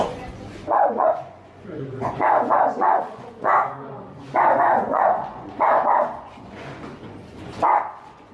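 Dog barking repeatedly: about a dozen short barks, some single and some in quick pairs.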